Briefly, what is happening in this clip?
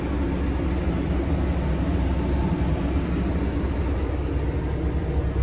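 DAF XF480's PACCAR MX-13 diesel idling, heard inside the cab as a steady low rumble.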